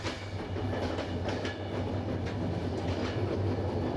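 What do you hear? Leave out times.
Passenger train coach rolling at speed: a steady running rumble of wheels on rails, with the clickety-clack of the wheels striking rail joints at irregular intervals.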